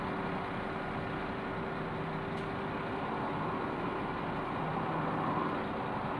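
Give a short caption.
Class 172 diesel multiple unit standing at the platform with its diesel engines idling, a steady hum with a constant low tone.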